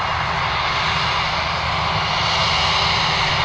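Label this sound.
jet airliner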